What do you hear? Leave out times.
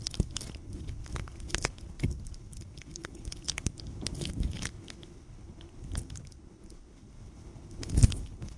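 Glass facial ice globes rubbed and pressed against a furry microphone windscreen close to the mic, giving a continuous irregular crackling of fur with scattered sharp clicks.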